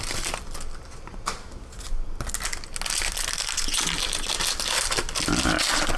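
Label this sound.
card pack wrapper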